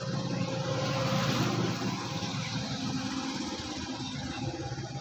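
Motor vehicle engine running with a steady low rumble, growing louder about a second in.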